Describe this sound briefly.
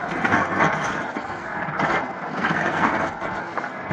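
Reversible drum concrete mixer running and discharging, its turning drum churning wet concrete and aggregate out into a trolley with a steady, gritty rattle.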